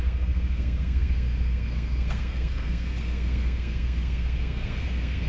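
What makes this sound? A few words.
wind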